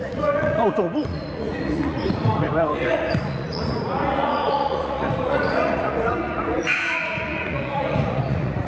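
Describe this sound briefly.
A basketball game on a hardwood gym floor: the ball bouncing, short high sneaker squeaks, and indistinct voices, all echoing in the large hall.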